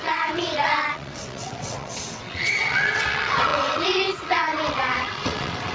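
A group of children's voices: wavering giggles about half a second in, then longer held sung notes from about halfway.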